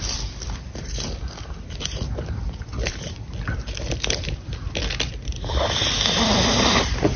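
Sulcata tortoise biting and crunching its food: a series of short, sharp bites at uneven intervals, with a louder noisy stretch lasting about a second near the end.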